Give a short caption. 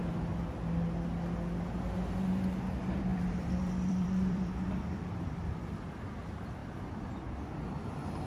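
Road traffic on a multi-lane city street: a steady wash of cars driving past.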